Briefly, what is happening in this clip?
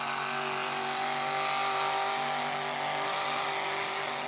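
Modified pulling tractor's engine running hard under load as it drags a weight-transfer sled, a steady high-revving note.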